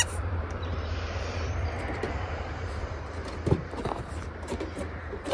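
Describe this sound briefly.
Dogs playing on a wooden deck.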